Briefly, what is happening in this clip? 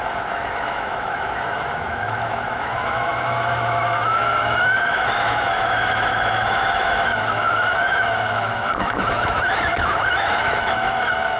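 Electric RC rock-crawler truck driving, its motor and gear train whining, the pitch rising and falling with the throttle, as heard from a camera mounted on the truck.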